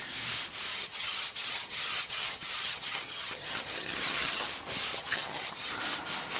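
Cloth rag rubbed back and forth over sanded hardwood slats in short, even strokes, about two a second, wiping boiled linseed oil onto the bare timber.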